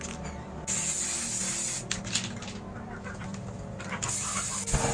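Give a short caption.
Aerosol spray-paint can hissing in three spells with short pauses between them.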